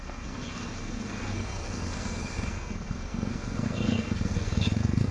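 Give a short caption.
A vehicle driving through a flooded street.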